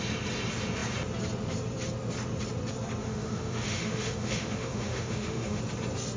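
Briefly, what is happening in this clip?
Airbrush spraying in bursts of hiss, over a steady low hum.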